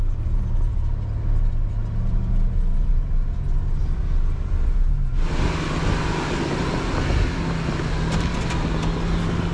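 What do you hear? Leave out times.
Jeep Gladiator engine pulling at low speed up a steep, rocky hill climb.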